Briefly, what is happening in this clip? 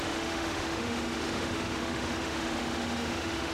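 Steady machine-like hum and hiss with two low steady tones held under it.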